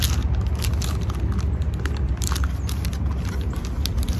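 Clear plastic bag crinkling in short, scattered crackles as the boots wrapped in it are handled, over a steady low rumble.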